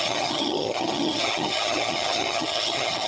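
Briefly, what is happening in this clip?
Electric hand mixer running steadily, its twin beaters whipping cream in a stainless steel bowl.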